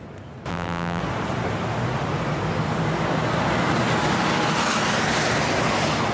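A rushing noise that cuts in suddenly about half a second in, swells to its loudest around the middle and then slowly fades.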